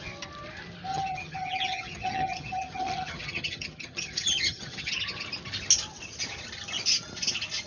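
Birds calling: a run of five short, even whistled notes about a second in, with scattered chirps. Small crisp crunching clicks from about halfway on, from rabbits chewing cracked corn and a cabbage leaf.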